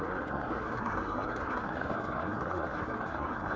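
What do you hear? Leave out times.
Steady rushing rumble of a DN ice boat sailing at speed: steel runners running over the ice, with wind on the microphone.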